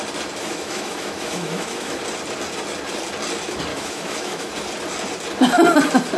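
A steady, even background hum, with a short burst of a person's voice about five and a half seconds in.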